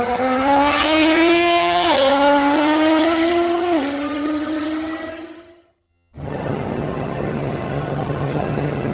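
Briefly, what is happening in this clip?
Car engine revving hard as it accelerates through the gears.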